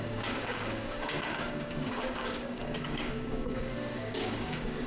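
Coins clinking and clattering in a coin pusher machine: scattered sharp metallic clicks as coins drop and knock together on the pusher shelf, the loudest about four seconds in, over a steady low hum.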